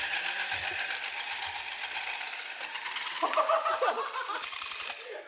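Cordless Dremel rotary tool driving a large helicopter rotor through a 3D-printed reduction gearbox, running fast with a rapid, even chopping whir. A person's voice exclaims briefly just past the middle.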